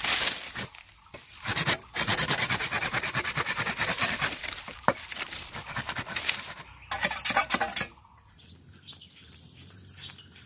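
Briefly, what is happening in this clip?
Machete chopping at the base of a bamboo culm, with dry bamboo leaves and foliage rustling. Uneven bursts of rustling with short quiet gaps and a few sharp knocks.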